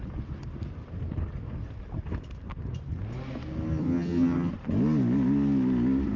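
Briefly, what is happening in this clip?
Beta 300 two-stroke enduro dirt bike engine working up a steep climb.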